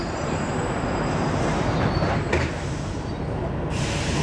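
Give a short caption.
Inside a rubber-tyred Paris Metro Line 1 car.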